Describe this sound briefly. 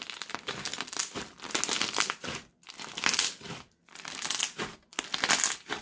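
Thick crunchy slime being squeezed, kneaded and poked by hand, crackling and crinkling in dense bursts.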